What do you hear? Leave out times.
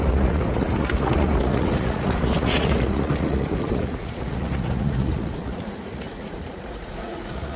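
Bicycle being ridden on an asphalt road: tyre rumble and wind buffeting the microphone.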